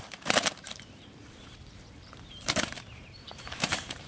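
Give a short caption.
Mourning doves flapping their wings in short bursts while being taken from a wire trap, with a cloth bag rustling; this skittish flapping is normal for trapped doves being handled.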